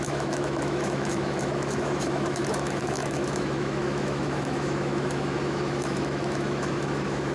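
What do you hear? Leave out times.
Steady low room hum, with scattered light clicks and taps from a stick stirring slime in a plastic tub.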